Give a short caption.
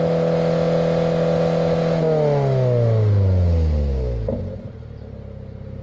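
2022 Toyota GR86's 2.4-litre flat-four engine, heard through a Remark Sports Touring stainless-steel cat-back exhaust. It is held steady at 5000 rpm.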